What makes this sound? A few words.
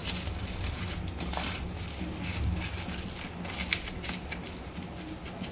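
kitchen utensils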